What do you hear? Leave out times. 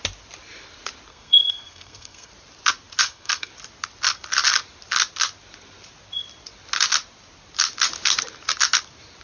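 A 3x3 speed cube being turned fast by hand: its plastic layers clack in quick, irregular flurries with short pauses between them.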